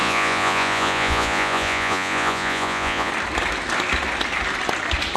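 Audience applauding, a dense mass of claps that dies down near the end.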